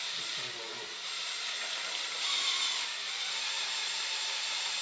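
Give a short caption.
A steady motor-driven whir and the rush of oil streaming out of a Ford 352 FE engine block into a drain pan as a hooked-up oiling system flushes oil through the block's passages. A few faint, brief squeaks sound over it.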